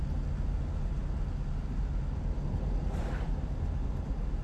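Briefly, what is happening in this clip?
1976 Chevrolet Camaro LT driving at a steady speed, heard from inside the cabin: a steady low engine and road drone, with three brief knocks during the drive. The car runs smoothly with no odd noises.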